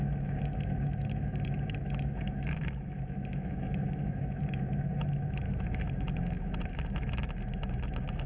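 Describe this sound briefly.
Vehicle engine running steadily at low speed, a constant low drone.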